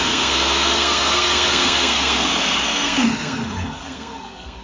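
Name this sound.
table saw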